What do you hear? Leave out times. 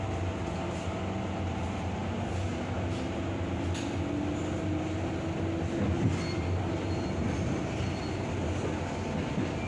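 MTR M-Train metro heard from on board.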